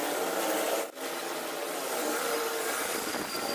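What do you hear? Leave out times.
Steady hum of motor vehicle engines, with a wavering pitch.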